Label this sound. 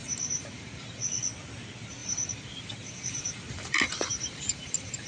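insect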